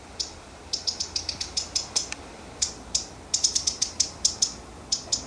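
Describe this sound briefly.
Female common redstart giving sharp, high ticking calls in quick bursts of several ticks, again and again: the redstart's alarm call.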